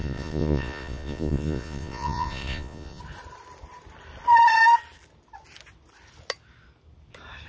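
Wind rumbling on the microphone while the bicycle is ridden, then bicycle brakes squealing in one steady high tone, faint at first and loudest for about half a second around four and a half seconds in as the bike comes to a stop. Two sharp clicks follow.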